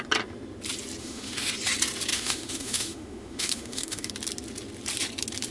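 Small clear plastic bags of resin diamond-painting drills crinkling in the hands, with the drills inside rattling, in several short stretches of handling.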